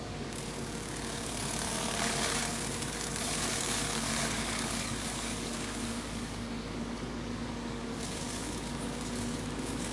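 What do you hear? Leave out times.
Volvo 150 wheeled excavator running a hydraulic flail mulcher head: a steady engine-and-rotor hum, with rushing noise swelling several times as the spinning head chews into brush and saplings.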